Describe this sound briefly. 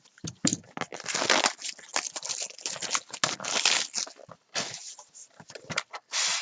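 A trading-card box is cut open with a small blade.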